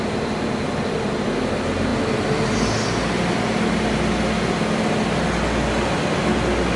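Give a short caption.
Transport for Wales Class 197 diesel multiple unit running through the platform: a steady diesel engine drone with a low rumble.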